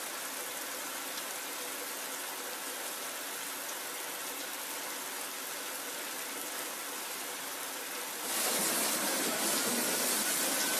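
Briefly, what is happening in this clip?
Wind-driven heavy rain in a storm, a steady rush.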